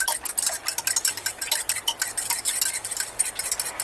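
A fork beating eggs in an enamel bowl: quick, irregular clinks of the metal tines against the bowl, several a second.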